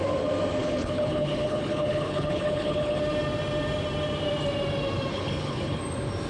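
Madrid Metro 9000-series electric train moving along the platform: a steady whine from its traction motors, settling slightly lower in pitch, over the rumble of its wheels on the rails.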